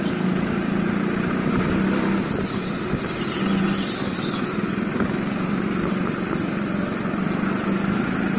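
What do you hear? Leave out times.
Go-kart engine running on track, its pitch rising and falling a little as the throttle comes on and off.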